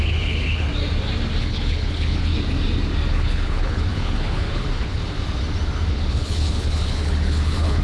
龍德公園, Daxi Dist. - small park
Small park, The plane flew through, traffic sound, birds sound